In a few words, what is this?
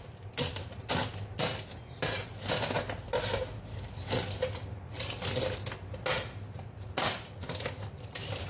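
fork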